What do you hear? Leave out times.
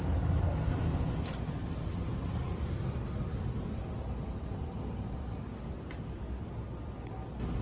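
Sunrise Izumo sleeper train heard from inside its corridors.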